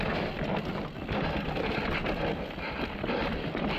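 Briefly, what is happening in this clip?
Mountain bike riding down a rough, rocky trail: tyres crunching over stones and the bike rattling with a constant run of small knocks and clatters.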